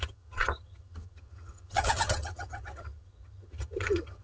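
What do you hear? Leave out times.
Pigeons in a loft.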